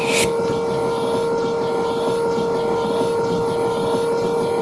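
Nice Home Aria 401 ram-type gate opener's electric motor running steadily, driving the trolley along its lead screw toward the closed position, with a steady single-pitched whine. A short hiss sounds just at the start.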